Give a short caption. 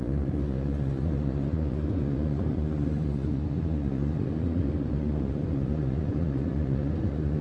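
Steady, loud noise of a jet airliner's engines and rushing air heard from inside the cabin.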